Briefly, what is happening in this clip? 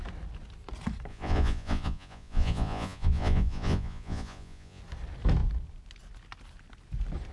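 Rubbermaid Big Max resin shed door knocking against its plastic floor and frame in a series of irregular hollow thunks as it is worked into its pivot slot at the bottom.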